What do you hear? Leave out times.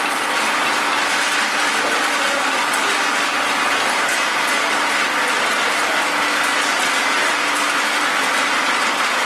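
Vibratory bowl feeder of a candy flow-wrap packaging machine running: a steady, dense rattle of small candies shaking along the stainless-steel bowl's track, over a faint steady machine hum.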